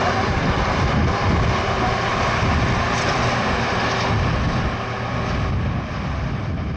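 Caterpillar 815B soil compactor's diesel engine running steadily as the machine drives on its padfoot wheels, fading out near the end.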